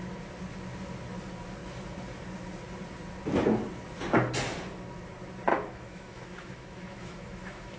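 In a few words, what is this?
spatula and wok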